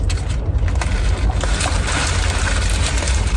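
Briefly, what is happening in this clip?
Close-up eating sounds: biting and chewing a sauced sandwich, with scattered crackles and crinkles from its paper wrapper, over a steady low rumble inside a car.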